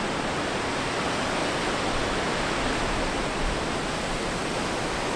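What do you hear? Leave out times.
Atlantic surf breaking and washing up a sandy beach: a steady, dense rush of waves.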